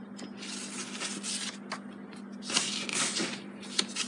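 Stiff patterned paper cards rustling and sliding against one another as they are shuffled and sorted by hand, with a few sharper flicks of card edges.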